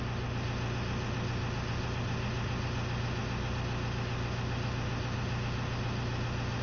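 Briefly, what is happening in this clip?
Tadano 80-4 crane's diesel engine idling steadily with a constant low hum, its air conditioning running on max.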